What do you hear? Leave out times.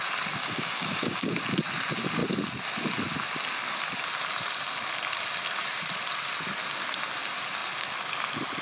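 Sea fish fillets frying in hot oil in a pan, sizzling steadily.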